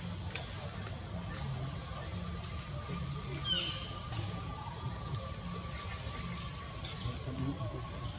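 Steady, high-pitched drone of insects, with a brief short chirp about three and a half seconds in.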